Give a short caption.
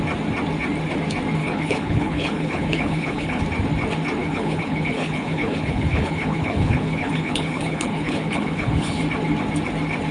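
A steady mechanical hum with a faint, regular pulsing whir runs throughout. A few soft clicks and smacks of eating by hand break through now and then.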